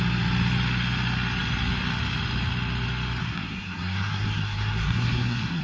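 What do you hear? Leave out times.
Kubota tractor's diesel engine idling steadily.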